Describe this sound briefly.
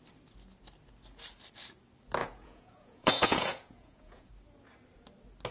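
Hands handling a stainless-steel credit-card multi-tool and a cardboard phone box: a run of sharp clicks, clinks and knocks.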